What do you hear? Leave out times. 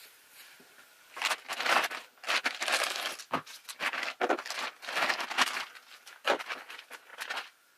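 Hands handling small plastic parts and screws of a 1/10 RC truggy.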